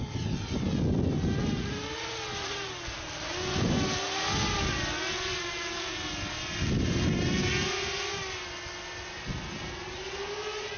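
Walkera F210 racing quadcopter's brushless motors and propellers whining in flight, the pitch rising and falling with the throttle, with several short low rumbling bursts; the sound fades near the end.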